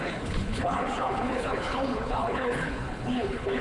vienna, stephansplatz, solidaritäts kundgebung - wien, stephansplatz, solidaritäts kundgebung
cityscapes, recorded summer 2007, nearfield stereo recordings
international city scapes - social ambiences and topographic field recordings